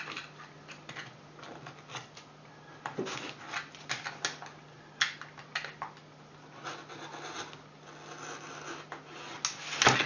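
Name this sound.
craft knife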